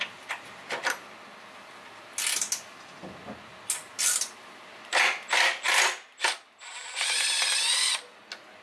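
Cordless impact driver working on a 14 mm engine mount bolt. It fires in short hammering bursts, loudest about five to six seconds in, as the bolt breaks loose, then runs steadily for about a second near the end as it backs the bolt off.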